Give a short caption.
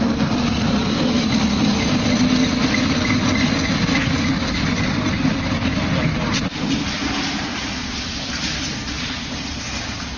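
Steady low rumble of a road vehicle in motion, heard from on board.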